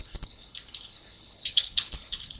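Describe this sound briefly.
Computer keyboard typing: quick runs of key clicks in several bursts with short pauses between.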